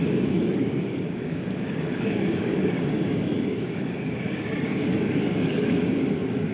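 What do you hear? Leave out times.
An EP07 electric locomotive pulls a passenger train slowly out of the station.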